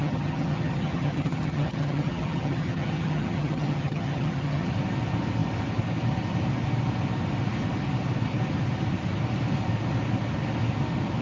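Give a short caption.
Steady low mechanical drone with a few faint steady hum tones above it, unchanging throughout.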